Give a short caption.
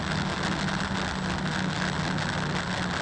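Walkera QR X350 quadcopter's motors and propellers running steadily while it holds a GPS hover in place, heard up close through its own onboard camera: a loud, even buzz over a low hum that wavers slightly in pitch.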